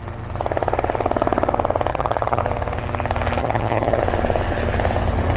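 Helicopter rotor blades chopping in a rapid, steady beat with an engine hum underneath, rising in over the first second.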